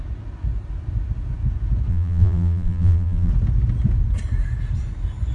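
Heavy, uneven low rumble inside a car's cabin as it drives over a potholed, muddy dirt road, the tyres and suspension jolting with scattered thumps; loudest about two and a half seconds in.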